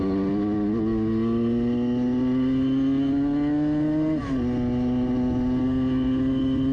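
Simson S51 moped's tuned 85 cc two-stroke engine pulling under throttle while riding, its pitch climbing slowly. About four and a half seconds in it briefly drops in pitch and level, then climbs again.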